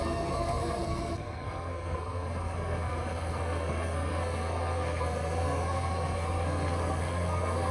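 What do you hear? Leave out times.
Shantui DH17 bulldozer's diesel engine running steadily as the dozer pushes soil, its pitch and loudness shifting slightly with the load.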